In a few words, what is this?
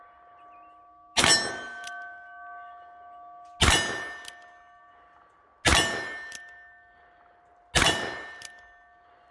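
revolver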